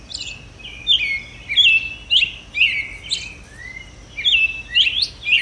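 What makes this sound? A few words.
birds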